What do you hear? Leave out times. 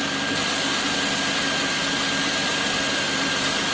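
3.9L V6 of a 2006 Pontiac G6 GTP idling steadily at a raised idle of about 950–990 rpm. The engine is still cold, in its high-idle cold-start mode. A steady hiss and a thin high whine run under the engine sound.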